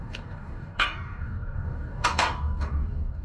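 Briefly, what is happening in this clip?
Steel press sleeve and puck being lifted off a wheel hub and set down: a few sharp metal clinks that ring briefly.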